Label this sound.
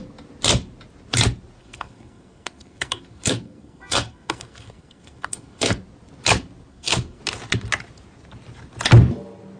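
slime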